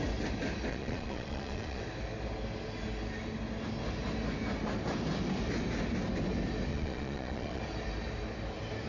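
Open-top freight cars of a passing train rolling by close at hand: a steady heavy rumble of steel wheels on rail, with quick runs of clicking as wheels cross rail joints near the start and again about halfway through.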